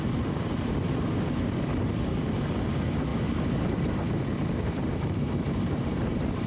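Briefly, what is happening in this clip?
Aprilia RS 660's 659 cc parallel-twin engine running steadily on the move, with no revving up or down, mixed with a steady rush of wind.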